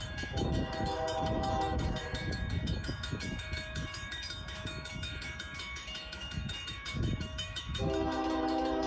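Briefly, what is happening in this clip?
Railroad crossing bell ringing rapidly and steadily as the signals flash and the gates lower for an approaching train.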